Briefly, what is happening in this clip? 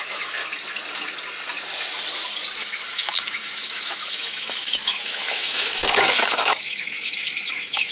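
Aquarium water splashing and trickling steadily, the sound of the tank's water circulation or aeration.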